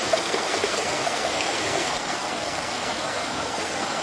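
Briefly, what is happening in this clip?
Shallow stream water rushing steadily over a slatted bamboo fish-trap ramp.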